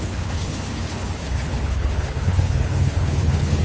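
Low, steady rumble of a car driving slowly past close by.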